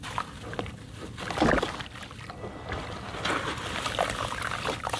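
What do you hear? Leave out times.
Hands dipping a porous chalky block into muddy water in a tub and squishing the wet crumbled slurry, giving irregular sloshes, splashes and squelches. A single sharp thump.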